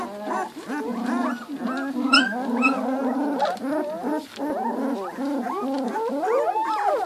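A litter of two-week-old Giant Schnauzer puppies whining and squeaking without pause, many short rising-and-falling cries from several puppies overlapping.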